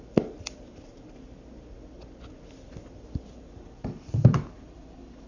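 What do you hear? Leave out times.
Handling noise close to a phone's microphone: scattered light taps and clicks of small items being picked up and set down.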